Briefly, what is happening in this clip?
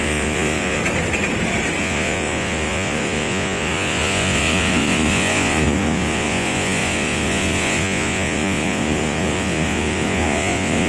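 Tourist train's passenger carriages and van rolling slowly past on the track: a steady rumble of wheels on the rails.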